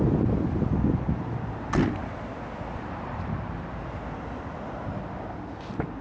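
The tailgate of a 2009 Mercedes-Benz A-Class hatchback slammed shut about one and a half seconds in, after a rumble of wind noise. Near the end, two short clicks as the rear door handle is pulled and the door latch releases.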